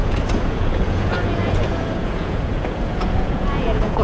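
City street traffic noise: a steady low rumble of vehicles, with a few light clicks scattered through it.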